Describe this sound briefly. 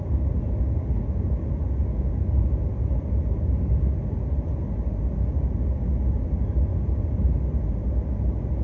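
E6-series Komachi shinkansen train running on the line, heard inside the passenger cabin as a steady low rumble.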